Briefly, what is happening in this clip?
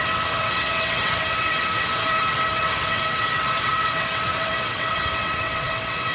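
Steady, high-pitched whine with evenly spaced overtones over a low rumble, from a parked jet airliner close by, holding the same pitch and level throughout.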